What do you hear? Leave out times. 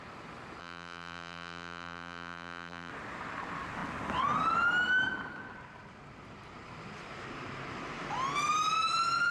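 Fire engine siren over truck engine noise.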